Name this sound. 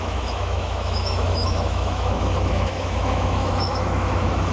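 diesel engine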